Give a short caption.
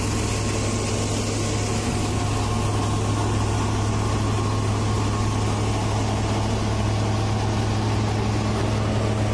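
New Holland 5620 tractor engine running steadily, driving a straw reaper with its belts and pulleys turning: a steady, deep, even hum.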